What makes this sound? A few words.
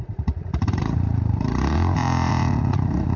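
motorcycle engine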